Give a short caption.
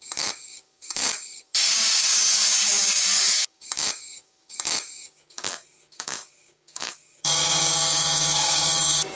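Belt grinder running with a steady motor hum and a dense grinding hiss as rusty steel gun parts are pressed against the abrasive belt, in several separate passes that start and stop.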